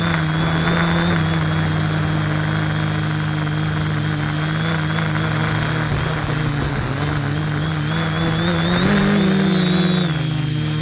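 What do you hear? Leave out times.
Motor and propellers of a small radio-controlled aircraft, heard up close from its onboard camera.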